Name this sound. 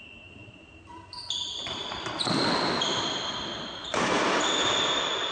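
impact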